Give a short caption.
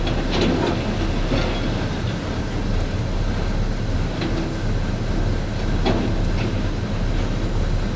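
Heavy demolition machinery running steadily with a low diesel engine rumble, with a few scattered knocks and clanks of debris.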